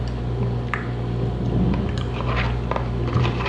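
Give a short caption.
A person chewing food with their mouth, with small clicks and scrapes of a metal spoon in a bowl as they scoop another spoonful. A faint steady low hum lies underneath.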